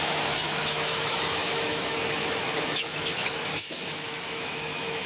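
Automatic double-end CNC tenoning machine running: its cutter motors and dust extraction give a steady hum with a held tone under a broad hiss, with a few light clicks and a brief dip about four seconds in.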